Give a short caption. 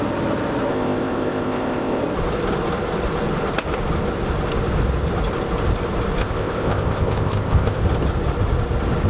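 1977 Gleaner M2 combine's engine running steadily. Its sound shifts abruptly a few times.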